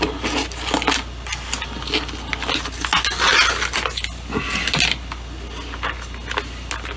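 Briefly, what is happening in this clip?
A plastic snack jar of glazed pecans being worked open by hand: clicks, crinkling and scraping at the lid and seal.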